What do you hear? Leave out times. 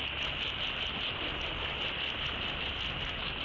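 Boat motor running steadily under way, mixed with a continuous rush of wind and water.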